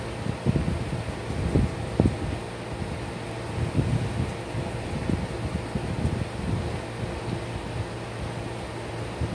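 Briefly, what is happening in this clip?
Steady low room hum, like a fan or air conditioner, with irregular low rumbles and thumps throughout.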